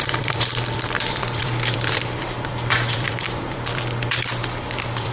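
Foil wrappers of Panini Select trading card packs crinkling as they are handled, with a sharper crackle about four seconds in, over a steady low hum.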